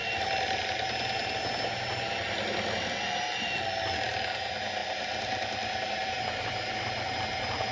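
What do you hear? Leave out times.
Electric hand mixer running steadily with a wavering whine, its beaters churning a thick butter, sugar and egg mixture in a glass bowl.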